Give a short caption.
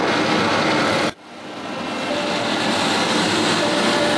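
Steady whir of a polishing wheel working the bowl of a stainless steel ladle.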